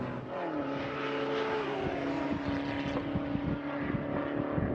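A vehicle engine running steadily, its pitch dropping about half a second in as it eases off, then holding. Gusts of wind noise hit the microphone in the second half.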